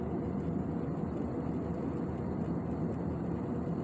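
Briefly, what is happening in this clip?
Steady cabin noise inside an Airbus A320-family jet airliner in cruise: the constant low roar of the jet engines and the air rushing past the fuselage, unchanging throughout.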